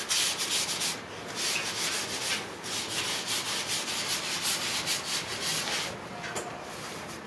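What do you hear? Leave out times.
Hand sanding of a dry, unfired ceramic wash basin.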